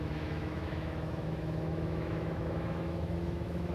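1941 Piper J-3 Cub's engine and propeller droning steadily overhead in flight, its pitch rising slowly.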